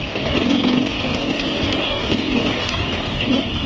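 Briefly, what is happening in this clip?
Enduro motorcycle engine heard from on board while riding a dirt trail, revving up and down, its pitch rising and falling again and again as the throttle opens and closes.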